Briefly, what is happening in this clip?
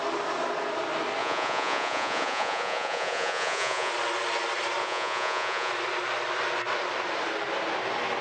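Suzuki GSX-RR MotoGP bike's inline-four engine accelerating out of a corner.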